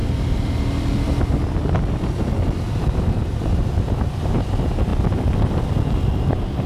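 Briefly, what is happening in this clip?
Heavy wind buffeting on the microphone at road speed, with the Ducati Scrambler's engine running steadily underneath.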